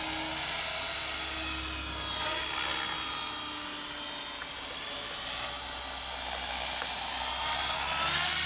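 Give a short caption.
Align T-Rex 500 electric RC helicopter flying low, its Scorpion brushless motor and rotor head giving a steady high whine.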